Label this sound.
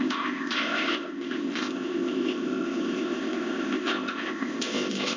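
car crushing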